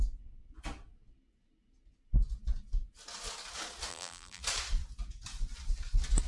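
Handling noises: a few clicks and knocks, a loud thump, then a plastic bag of frozen shrimp rustling and crinkling as it is picked up and carried, with more clicks near the end.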